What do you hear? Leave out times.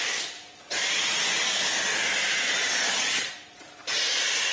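Pressure washer spray hissing in a series of bursts that start and stop abruptly as the trigger gun is squeezed and released.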